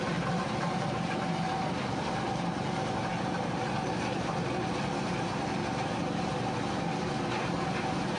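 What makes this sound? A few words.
shredder machine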